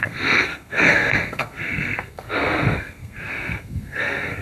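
A cyclist breathing hard in a steady rhythm, close to the microphone, in and out about every two-thirds of a second, with a few faint clicks.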